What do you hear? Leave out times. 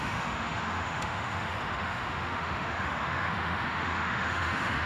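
Steady rushing outdoor background noise with a low rumble underneath, even throughout, with no distinct events standing out.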